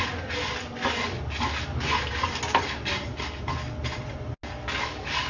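A wooden spatula stirs whole spices (fennel and coriander seeds with dried red chillies) being dry-roasted in a non-stick pan. The seeds rattle and scrape in a quick run of strokes, about three a second.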